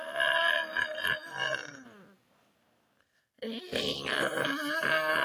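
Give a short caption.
A person's voice making wordless vocal sounds while voicing plush-toy characters.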